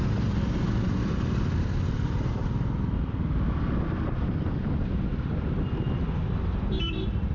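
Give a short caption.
Steady engine and road noise of a Honda commuter motorcycle riding slowly in heavy city traffic.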